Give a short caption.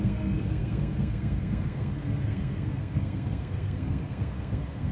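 Running noise of a K-set electric multiple unit, heard inside the carriage: steady wheel-on-rail rumble from wheels carrying a flat spot, growing quieter as the train slows.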